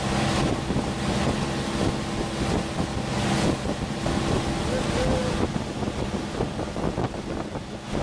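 Evinrude outboard motor running steadily at towing speed, with wind buffeting the microphone in gusts and the rush of the boat's churning wake.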